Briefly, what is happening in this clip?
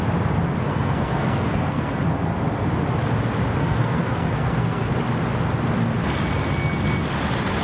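Wind buffeting the microphone and water rushing along the hull of a sailing yacht under way, over a steady low drone.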